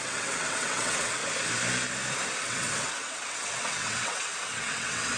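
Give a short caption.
A lifted Land Rover Discovery's engine revving up and down again and again under load as the truck wades through a rocky river, with water splashing and rushing around the wheels. The engine note climbs higher late on.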